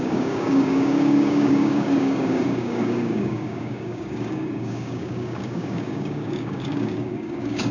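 Diesel engine of a backhoe loader running under throttle as the machine moves over loose dirt, heard from inside the cab. The engine note rises about half a second in, eases off through the middle and picks up again near the end.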